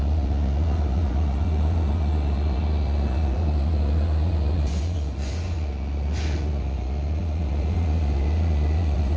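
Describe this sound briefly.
LIRR DE30AC diesel-electric locomotive's EMD 12-cylinder 710 engine running with a steady low hum, with a few brief high-pitched sounds along the way.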